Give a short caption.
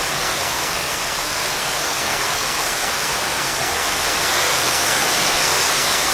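Steady, even hiss of outdoor background noise with no distinct events.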